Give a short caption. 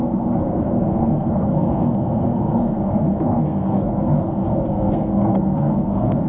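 Steady, loud road noise of a bicycle ride on a mounted camera: wind and tyre rumble on pavement.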